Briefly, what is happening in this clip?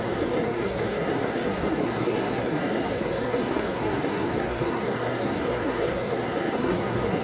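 Hot air rework gun blowing steadily, a constant rush of air with a faint steady whine from its fan.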